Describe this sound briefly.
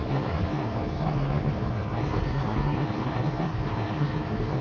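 Car engine and road noise heard from inside a moving car: a steady low drone.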